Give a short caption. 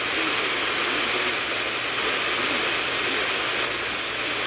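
Steady static hiss from a weather alert radio's speaker, receiving a marginal NOAA Weather Radio signal with no voice coming through.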